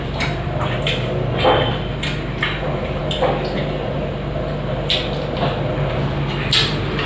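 Eating by hand: fingers squishing through wet curd rice (dahi pakhal) on plates, with scattered short sharp clicks and smacks. A steady low hum runs underneath.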